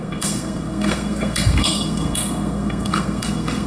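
A spoon clicking and scraping lightly against a blender jar while thick protein ice cream is eaten from it: a handful of short, light clicks over a faint steady hum.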